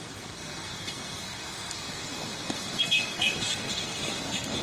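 Steady hiss of heavy rain over street traffic, with car horns honking in a string of short beeps about three seconds in.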